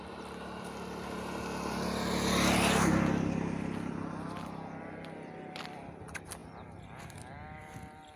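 A motorcycle approaches and passes close by, loudest about two and a half seconds in, then fades away. In the second half, animals bleat several times, with a couple of sharp clicks.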